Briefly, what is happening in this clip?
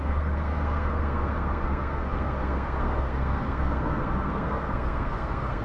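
Car driving at highway speed.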